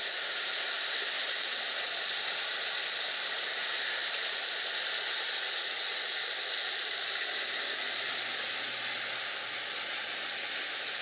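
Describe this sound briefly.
Violent hailstorm: heavy rain and hail pelting pavement and surfaces in a dense, steady hiss.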